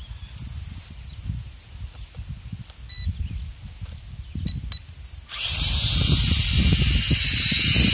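Wind rumbling on the microphone, then, about five and a half seconds in, a quadcopter's electric motors and propellers come in loud and sudden: a buzzing whine that rises and falls in pitch as it flies toward the camera.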